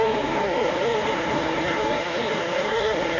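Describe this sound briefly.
Ingco 96 Nm brushless 20 V cordless impact drill in high gear with the hammer function on, drilling into a brick. It gives a steady whine over a dense hammering noise, at an even level throughout.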